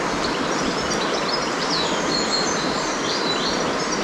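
Steady rush of a river running high and fast, with small birds chirping and singing over it in short high notes.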